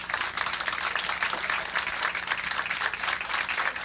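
Audience applauding with dense, steady clapping, and some laughter at the start.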